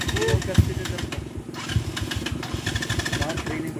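Rusi trail motorcycle engine straining up a steep dirt climb, revving hard in two bursts, the second longer and lasting about a second and a half.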